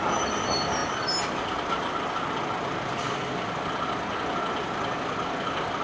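Steady running noise of the KiHa 52 diesel railcar heard through an open window: engine and wheels on the rails as the train rolls along.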